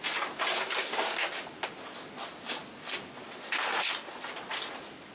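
Loose sheets of paper rustling and shuffling as they are leafed through, in short irregular bursts. The longest comes about three and a half seconds in.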